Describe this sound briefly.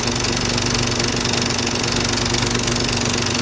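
Steady mechanical whirring and fast clatter of a Super 8 film mechanism running, over a constant hum.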